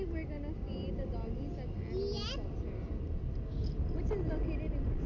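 A person talking indistinctly in a few short stretches over a loud, steady low rumble.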